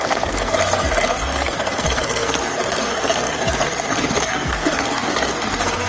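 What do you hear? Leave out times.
Electric hand mixer running steadily, its beaters whipping instant pudding and milk as it thickens.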